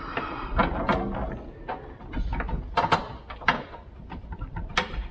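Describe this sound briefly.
Irregular clicks, taps and scrapes of metal parts being handled as an A/C line and its fitting are worked into place at the condenser in a tight space.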